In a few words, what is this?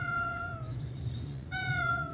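cat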